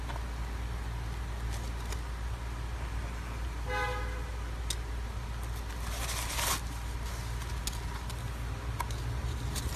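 Steady low hum with handling noise from a knit sneaker and its paper insert: a few light clicks and a short rustle about six and a half seconds in. A brief horn-like toot sounds about three and a half seconds in.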